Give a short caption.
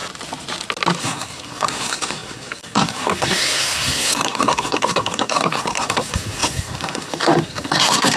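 Close-up clicks, taps and scraping from hands working on an RC model plane's fuselage: wiring connectors being handled and a small screwdriver turning a screw into the hatch plate.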